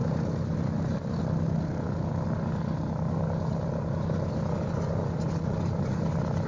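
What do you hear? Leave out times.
B-24 Liberator's Pratt & Whitney R-1830 Twin Wasp radial engines running steadily at idle with the bomber standing still, a loud, even drone.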